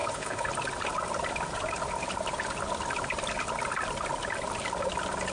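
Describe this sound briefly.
River water flowing steadily, with a continuous babbling trickle.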